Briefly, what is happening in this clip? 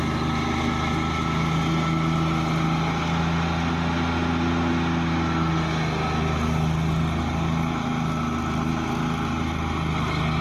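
Engine of a 2014 Exmark Lazer Z 72-inch-deck commercial zero-turn mower running steadily under load while cutting grass.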